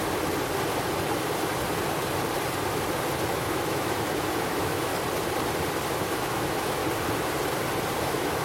猴洞坑溪, 礁溪鄉白雲村 - stream
stream
Zoom H2n MS+ XY
Jiaoxi Township, Yilan County, Taiwan, 7 December 2016